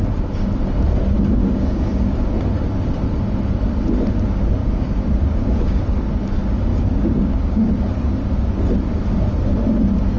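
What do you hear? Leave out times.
Trenord TAF double-deck electric multiple unit running at speed, heard from inside the carriage: a steady rumble of wheels on the rails.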